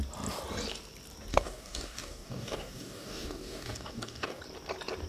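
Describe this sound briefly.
Close-up eating sounds from two people eating sauced chicken and rice by hand: wet chewing and mouth smacks, with irregular small clicks throughout.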